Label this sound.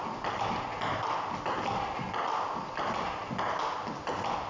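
table tennis ball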